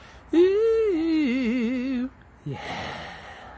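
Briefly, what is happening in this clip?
A drawn-out wordless howling voice: one long steady note.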